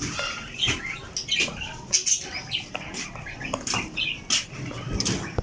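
Hand wire whisk beating thick banana cake batter in a bowl: irregular soft clicks and slaps of the wires against the batter and bowl.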